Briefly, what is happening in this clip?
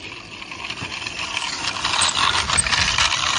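Wheels of a small toy fire truck rolling as it is pushed by hand along a rough concrete ledge.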